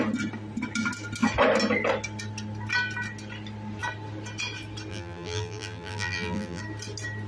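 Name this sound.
popcorn popping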